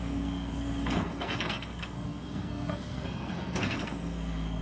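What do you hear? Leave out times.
Hydraulic excavator's diesel engine running, its pitch rising and falling with the load as the bucket digs and scrapes through wet mud and stones, with repeated clanks and scraping.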